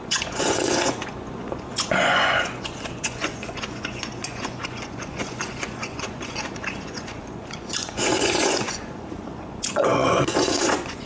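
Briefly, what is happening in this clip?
Close-miked eating of beef rib soup with rice.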